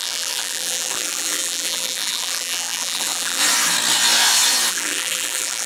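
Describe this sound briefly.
Bench grinder humming as the edges of a titanium windscreen are pressed against its deburring wheel, giving a loud hissing grind each time the metal meets the wheel: about five passes of varying length.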